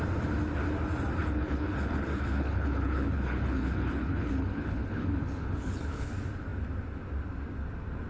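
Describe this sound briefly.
MTR Tsuen Wan line M-train electric multiple unit running through a tunnel, heard from inside the train: a steady, loud rumble of wheels on rail and traction equipment with a low hum.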